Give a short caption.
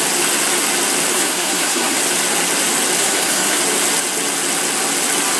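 Falk enclosed gearbox running under test on a belt-driven test stand, a steady mechanical hum and whir with faint even tones, as it is run in after repair to check for gear and bearing noise.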